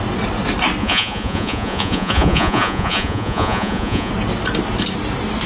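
Close-up eating sounds: a metal spoon scraping marrow out of pieces of braised beef bone, with wet chewing and sucking of the marrow, heard as a string of sharp clicks and smacks. There is a duller thump about two seconds in, over a steady low hum.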